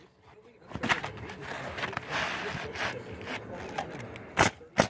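Pneumatic coil roofing nailer firing nails through asphalt shingles: one shot about a second in and two more near the end, half a second apart. Between the shots, shingles rustle and scrape as they are set in place.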